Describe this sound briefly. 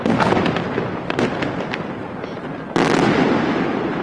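Aerial firework shells bursting in a dense barrage: sharp bangs one after another over a continuous rolling rumble, with several heavier volleys starting suddenly through the stretch.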